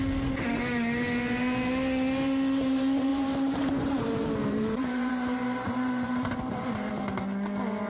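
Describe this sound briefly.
Drag-race car engines run hard at high revs, holding a high pitch that rises and drops sharply several times, at gear changes or edit cuts.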